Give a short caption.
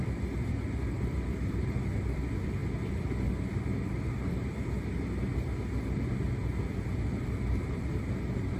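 Hotpoint SUTCD97B6PM condenser tumble dryer running on a shirts cycle: a steady low rumble from the motor and the turning drum as it tumbles a load of clothes.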